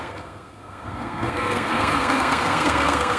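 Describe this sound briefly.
Small electric motor of a model train whirring as it runs over the track and Peco pointwork.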